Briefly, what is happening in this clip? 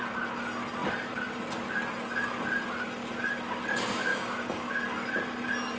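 Automated side-loader garbage truck idling while its hydraulic arm grabs, lifts and tips a wheeled trash cart into the hopper and sets it back down, with several sharp clanks.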